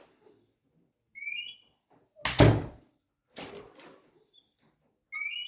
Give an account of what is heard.
Sound effects > Objects / House appliances
DOORWood-Samsung Galaxy Smartphone, CU Master Bathroom, Door Open, Close Nicholas Judy TDC
A master bathroom door opening and closing.